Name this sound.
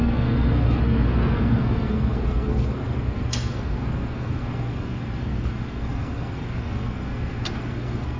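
ratchet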